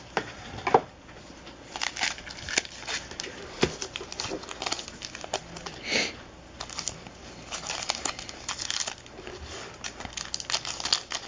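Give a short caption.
Foil wrappers of hockey card packs being torn open and crinkled by hand, in irregular bursts of crackling and tearing, with the trading cards handled in between.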